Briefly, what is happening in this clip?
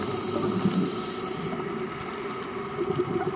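Scuba diver breathing through a regulator underwater.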